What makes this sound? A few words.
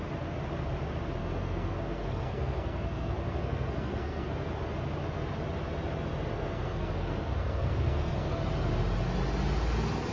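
car engine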